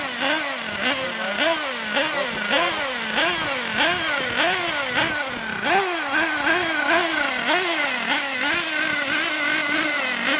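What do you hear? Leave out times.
Nitro RC car's small two-stroke glow-fuel engine running, revved up and down over and over by blips of the throttle.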